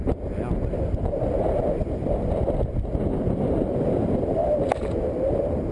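Wind buffeting the camera microphone: a loud, steady low rush, with a faint click about five seconds in.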